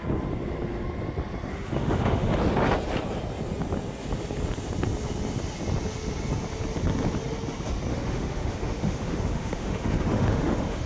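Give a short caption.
Indian passenger train running at speed, heard from the open window of a carriage: wheels rumbling and clattering on the rails, with wind buffeting the microphone.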